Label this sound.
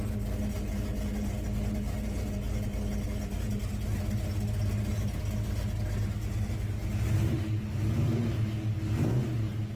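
car engine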